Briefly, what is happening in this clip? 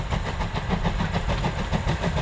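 LMS Ivatt Class 2MT 2-6-2T steam tank locomotive No. 41312 passing with a short goods train, the wagon wheels clattering over the rail joints.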